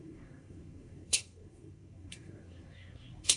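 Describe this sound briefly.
Pruning scissors snipping twigs off a Murraya exotica: four sharp single snips at uneven intervals.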